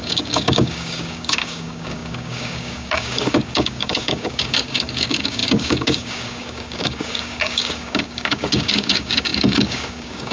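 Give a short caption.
Hand screwdriver taking out the radio's mounting screws in a car dashboard: scattered clicks and small rattles of tool, screws and a plastic screwdriver bit holder, over a steady low hum.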